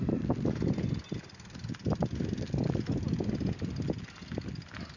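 Wind buffeting a handheld phone's microphone, a low rumble in uneven gusts.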